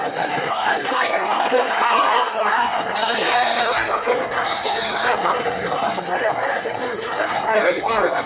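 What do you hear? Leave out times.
Chatter of several spectators talking at once, the voices overlapping so that no words stand out.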